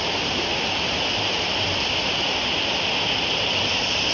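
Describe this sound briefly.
Steady rush of water from the spring running over rock.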